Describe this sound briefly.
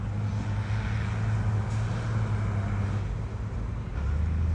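Heavy diesel engines of dump trucks and bulldozers running under load, the engine note stepping up and down several times as they rev and ease off.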